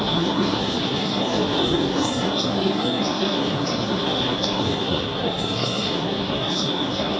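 Woodland ambience: a steady high insect drone with many small birds chirping.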